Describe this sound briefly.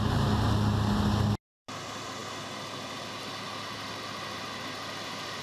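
New Holland CX820 combine harvester's engine running up close, a loud steady low hum.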